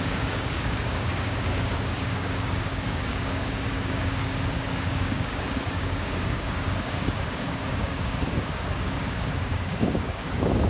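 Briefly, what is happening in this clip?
The Taima Star ferry's engines running, a steady low hum under the rush of water churned up at the stern. Wind buffets the microphone.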